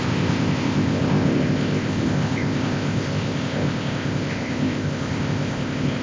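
Aquarium pump or filter running, a steady low hum under a constant hiss.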